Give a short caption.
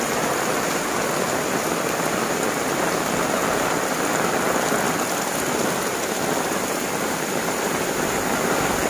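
Heavy downpour falling steadily.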